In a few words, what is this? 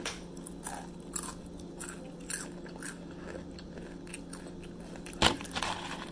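chewing chips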